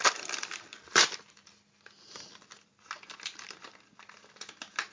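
Packaging of a collectible figure pack crinkling and crackling as it is handled and opened by hand, in scattered crackles with a sharper snap about a second in.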